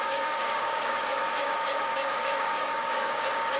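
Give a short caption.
Metal lathe running steadily with a constant gear whine, while a drill held in the tailstock chuck is hand-fed into the spinning workpiece, with faint irregular ticking over the drone.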